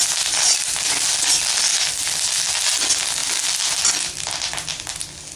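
Curry leaves frying in hot oil in an iron kadhai, sizzling and crackling while a metal spatula stirs them; the sizzle fades near the end.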